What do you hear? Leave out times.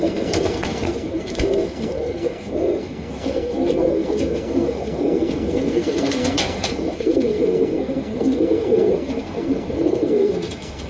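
Domestic pigeons cooing, many coos overlapping, with a few sharp clicks.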